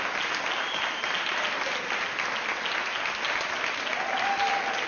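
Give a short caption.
Audience applauding steadily: many hands clapping in a dense, even stream.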